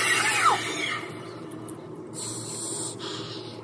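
A person's soft laugh trailing off into a brief squeaky note, then a short soft hiss of breath about two and a half seconds in.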